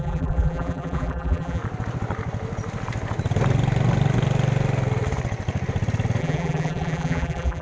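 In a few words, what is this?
engine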